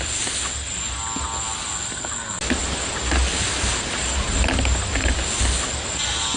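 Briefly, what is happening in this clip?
Field ambience.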